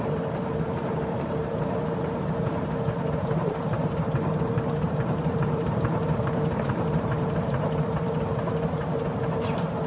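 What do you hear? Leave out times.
Heidelberg Speedmaster SM 102 five-colour sheetfed offset press running: a steady mechanical din with a constant mid-pitched hum over it.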